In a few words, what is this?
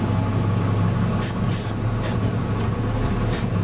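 garbage truck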